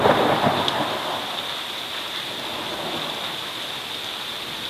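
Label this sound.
thunder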